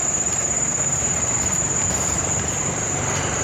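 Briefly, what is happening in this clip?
Insects trilling steadily at a high pitch, with a faint low rumble beneath.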